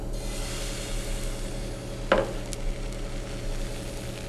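Butter-greased frying pan sizzling steadily as a thin crepe of batter cooks in it, with one short louder sound about two seconds in.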